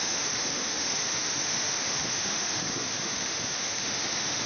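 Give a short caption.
Iguazu Falls, a huge volume of river water plunging over the Devil's Throat: a loud, steady, unbroken roar.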